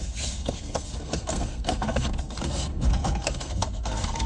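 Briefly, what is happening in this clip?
Rhinestone steering wheel cover being stretched and worked onto a car's steering wheel by hand: irregular rubbing, scuffing and small clicks of the cover against the wheel.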